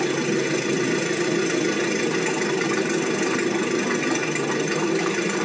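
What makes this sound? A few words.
motor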